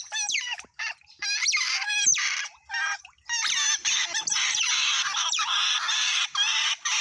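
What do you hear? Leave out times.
Otters squealing shrilly and without a break, several high, wavering calls overlapping, while they reach through cage bars for food held out to them: begging calls.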